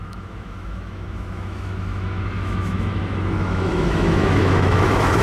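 A heavy vehicle's engine and tyres on a wet road, a low steady hum with a rising hiss that grows steadily louder as it approaches and passes close by, loudest near the end.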